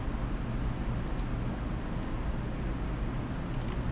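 A handful of faint computer mouse clicks as trend lines are redrawn on a chart, with a small cluster near the end, over a steady low hum of room noise.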